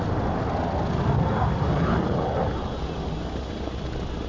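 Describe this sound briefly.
F-16 Fighting Falcon's jet engine as the fighter flies a display pass: a loud rushing rumble that swells and fades.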